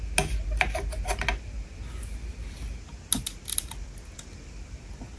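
Small plastic clicks and taps as a plastic model fuel tank is handled and fitted onto a 1/12-scale motorcycle model's frame: a quick run of clicks about half a second in and another just before the tank goes on, about three and a half seconds in.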